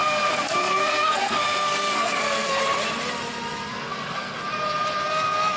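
Radio-controlled speed boat running flat out across the water, its motor giving a steady high-pitched whine.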